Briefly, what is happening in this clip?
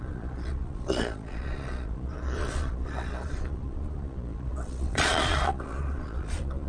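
A man breathing hard through a set of dumbbell curls, with short, forceful exhales.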